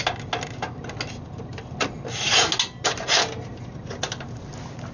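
Metal gel frame being handled and slid into the gel holder on the front of a PAR can: a run of small clicks and taps, a brief scraping slide about two and a half seconds in, and a sharp click just after.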